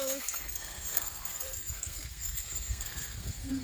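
A woman's voice holds a long drawn-out note that stops about half a second in. After it comes an irregular low rumble of wind on the microphone, with a few faint rustles.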